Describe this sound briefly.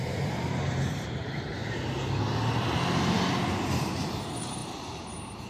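Large truck driving past close by.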